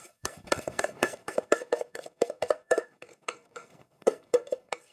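A metal spoon repeatedly knocking and scraping against a metal pot while scooping out thick jam filling: a quick, irregular run of clinks, each with a short ring, that stops near the end.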